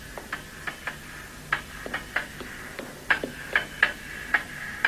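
Fencing blades clashing in a bout: about fifteen light metallic clinks, each with a short ring. They come irregularly and grow louder and more frequent toward the end.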